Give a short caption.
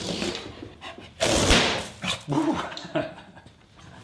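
Dog playing with a rubber balloon: short barks and whimpers mixed with irregular scuffling and rubbing noises as it jumps and grabs at the balloon.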